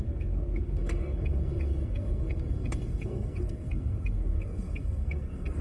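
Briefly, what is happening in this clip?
Car interior sound: a low engine rumble while stopped, with an even, rapid ticking.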